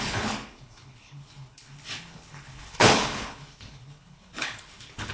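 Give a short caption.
Broken bricks and rubble handled into a flexible rubber builder's tub.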